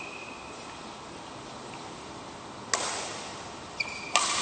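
Badminton racket hits on a shuttlecock during a rally: a light hit with a short ringing ping at the start, then sharp hits about three seconds in and about four seconds in, the last one the loudest, each followed by the hall's echo.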